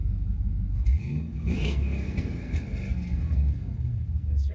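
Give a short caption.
Clicks and key handling.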